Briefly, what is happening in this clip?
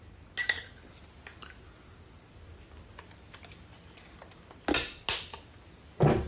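Plastic leg extensions being pushed and snapped onto a DJI Mavic 2 Pro drone's landing legs: scattered small plastic clicks and taps.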